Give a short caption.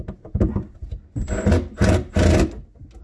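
Cordless drill running in four short bursts as it drives the disposal mounting-ring screws tight against the sink flange.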